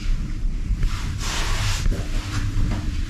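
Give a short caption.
Room tone with a steady low hum, broken by a string of short, soft scuffs and knocks of a person moving through the rooms with a handheld camera.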